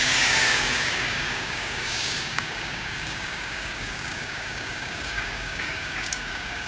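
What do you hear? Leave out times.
Traffic noise from vehicles passing on an elevated viaduct overhead.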